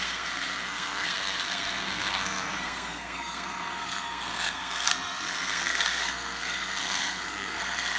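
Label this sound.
electric razor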